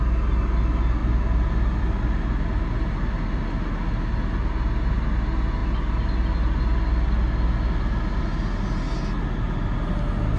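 Steady low mechanical rumble and hum of a parked tool truck's running machinery, heard from inside the truck, holding even throughout.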